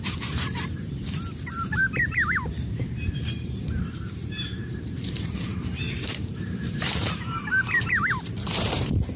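Dry palm fronds and nest material rustling as an adult greater coucal shifts about on its nest, then a few loud flapping thumps near the end as it leaves. A short warbling bird call sounds twice, about one and a half seconds in and again about seven and a half seconds in.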